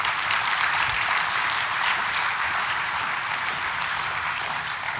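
Audience applauding: many hands clapping in a dense, steady wash that eases slightly near the end.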